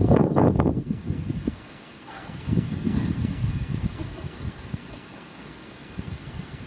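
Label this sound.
wind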